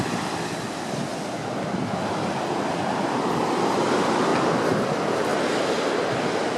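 Ocean surf breaking and washing against coastal rock stacks: a steady rush of breaking waves that swells slightly partway through, with wind on the microphone.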